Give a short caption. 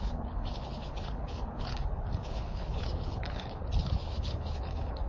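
Aerosol spray paint can hissing in many short bursts as paint is sprayed onto a freight car's metal side, over a low rumble of wind on the microphone.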